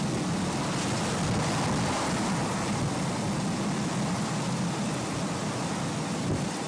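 Hurricane wind and heavy rain, loud and steady, with the wind buffeting the microphone into a deep rumble.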